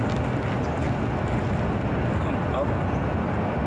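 Steady low outdoor background rumble, with a man saying a few words a little over halfway in.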